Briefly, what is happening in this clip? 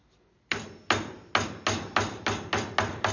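A hammer taps a steel punch set against the jam nut on a COOT ATV axle's threaded bearing adjuster, knocking it loose so the nut can be backed off.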